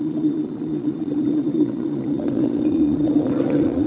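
A low, steady rumbling drone that grows slightly louder.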